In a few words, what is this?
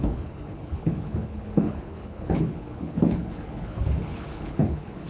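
footsteps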